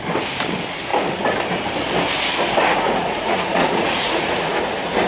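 Passenger coach rolling along the track, heard close from its open window: a steady rumble with sharp wheel clicks over rail joints at uneven intervals. The sound gets suddenly louder right at the start.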